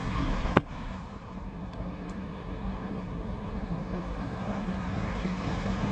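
A click-type torque wrench gives one sharp click about half a second in as the igniter lead's coupling nut on the APS3200 APU reaches its set torque. Under it runs a steady low background hum.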